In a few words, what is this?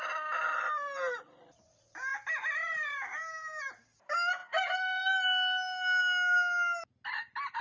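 rooster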